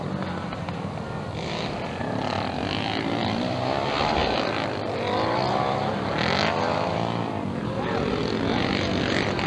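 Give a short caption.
Several racing motorcycles running hard on a dirt TT track, their engine pitch rising and falling as the bikes accelerate and back off.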